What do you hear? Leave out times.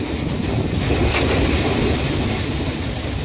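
Freight train of loaded coal wagons rolling past: a steady rumble and hiss, with the wheels clacking over rail joints, while trackside water sprayers wet the coal.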